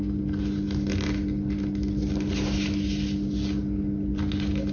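A sheet of paper being folded and creased by hand, with soft rustles and slides of paper several times, over a steady low hum.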